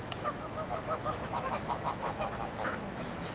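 A flock of domestic geese honking, a quick run of short calls following one another several times a second.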